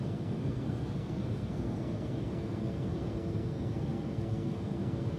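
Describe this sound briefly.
Airliner cabin noise during the climb after takeoff.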